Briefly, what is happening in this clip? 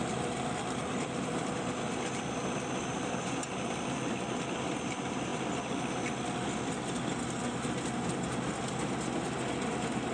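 Home-built Vietnamese rice combine harvester running steadily as it cuts rice in a flooded paddy, a constant engine-and-machinery noise.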